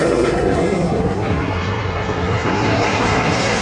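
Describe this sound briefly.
Twin-engine jet airliner passing low overhead on final approach to land, its engines loud and steady with a faint high whine that slowly falls in pitch.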